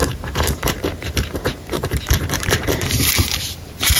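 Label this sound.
pen and paper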